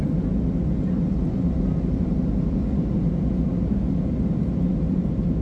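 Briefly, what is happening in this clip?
Steady cabin noise of an Airbus A340-600 in cruise flight: a low, even rush of airflow and engine drone.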